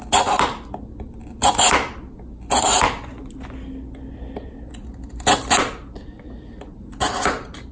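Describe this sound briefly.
A knife blade shaving a block of clear ice by hand.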